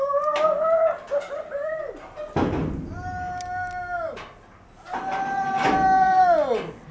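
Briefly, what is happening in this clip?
A person whooping in long, loud yells while riding a zip line.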